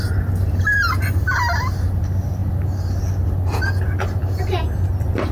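French bulldog puppy whining in short, high-pitched, wavering cries, two plain ones about a second and one and a half seconds in and fainter ones later. A sharp click near the end.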